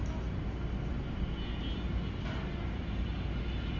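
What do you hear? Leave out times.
Steady low background hum.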